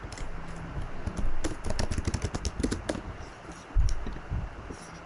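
Typing on a computer keyboard: a quick run of key clicks, then a single heavier key press about four seconds in.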